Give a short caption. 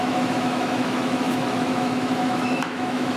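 Steady mechanical hum of kitchen ventilation with a fixed low drone, under scattered clinks and clatter of utensils and dishes.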